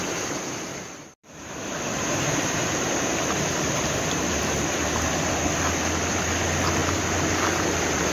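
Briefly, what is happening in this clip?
Steady rushing of a river running high in mild flood.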